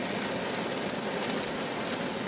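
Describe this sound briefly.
Steady road and wind noise of a car travelling at highway speed, heard from inside the cabin.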